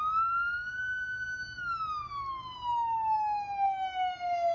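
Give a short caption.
An emergency vehicle's siren in wail mode. Each cycle rises quickly, holds briefly.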